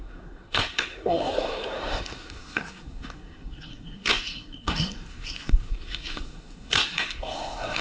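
Three sharp snaps of a slingshot's rubber bands releasing as shots are fired in turn: about a second in, near the middle, and about a second before the end.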